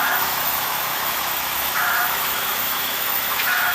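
A bird calling in short repeated calls, about one every two seconds, over a faint steady hum from a distant approaching diesel-electric locomotive.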